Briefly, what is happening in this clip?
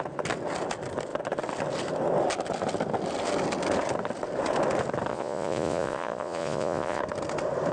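Skateboard rolling.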